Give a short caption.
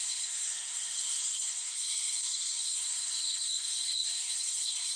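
Benchtop band saw running and cutting a wood blank.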